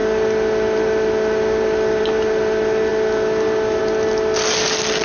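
Steady electrical hum with several fixed tones. About four and a half seconds in, a loud rustling, crinkling handling noise starts and continues.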